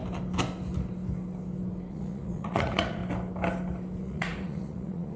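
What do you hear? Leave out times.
Scattered clicks, taps and scrapes of a steel vacuum flask being closed by hand: the plastic stopper pushed in and the metal cup-lid screwed on. A steady low hum runs underneath.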